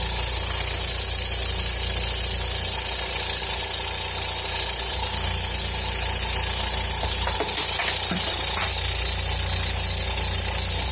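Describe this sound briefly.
Small Schulz Air Plus diaphragm air compressor switched on, running with a steady hum and even pulsing from its electric motor and diaphragm pump.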